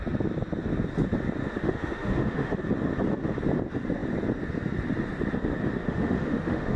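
JR electric commuter train running past on the tracks: a steady, rough rumble.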